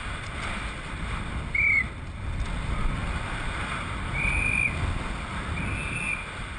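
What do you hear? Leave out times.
Wind rushing over the microphone of a camera mounted on a downhill mountain bike at speed, with a steady rumble from the tyres on pavement.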